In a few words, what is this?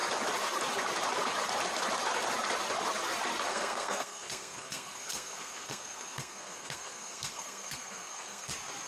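stream; chopping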